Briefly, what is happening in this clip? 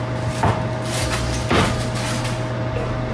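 Kitchen handling sounds over a steady low hum: knocks and a short rattle as a foil-covered pie dish is lifted off the metal oven rack and set on the glass cooktop.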